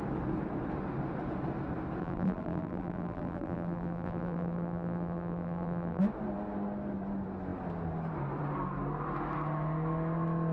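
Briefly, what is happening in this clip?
Modified Peugeot 205 GTi's 2.0 16-valve four-cylinder engine breathing through Jenvey individual throttle bodies, heard from inside the cabin while the car is driven hard on track.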